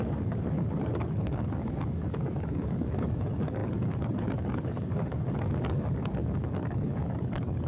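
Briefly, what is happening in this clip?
Loud, steady wind rush on the microphone of a phone held up on a moving motorcycle.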